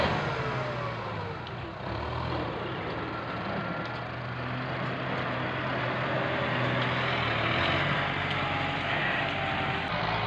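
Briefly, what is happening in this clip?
Tractor diesel engine running under load as the tractor pushes through brush, its pitch rising and falling with the load.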